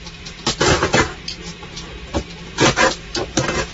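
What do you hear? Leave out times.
Utility knife cutting packing tape on a cardboard box.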